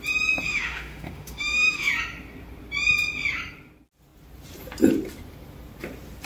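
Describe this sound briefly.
Toasted sandwich being cut with a knife.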